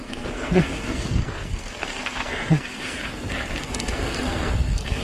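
Santa Cruz Megatower enduro mountain bike descending a dirt flow trail at speed: tyres rolling over packed dirt and loose gravel, with the bike rattling and rumbling. Two brief squeaks come about a second in and again near three seconds.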